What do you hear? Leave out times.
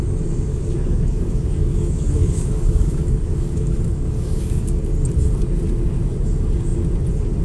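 Steady low rumble inside the cabin of an Airbus A330-900neo taxiing, its Rolls-Royce Trent 7000 engines at low taxi power and the airliner rolling along the taxiway.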